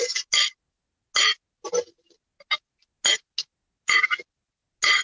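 A metal spoon clinking and scraping against a plate and a pot as chopped onions are tipped into the pot of hot oil: about ten short, irregular clinks.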